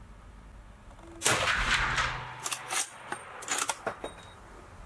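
A single shot from a Pedersoli 1886 lever-action rifle in .45-70 Government, echoing for about a second off the range's walls. About a second later comes a quick series of sharp metallic clacks as the lever is worked to eject the case and chamber the next round.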